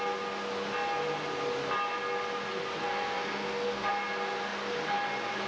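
Church bells ringing in the tower, several bells struck about once a second, their tones ringing on and overlapping.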